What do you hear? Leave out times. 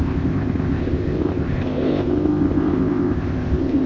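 Dirt bike engine running continuously on a trail ride, its pitch rising and falling as the throttle opens and closes.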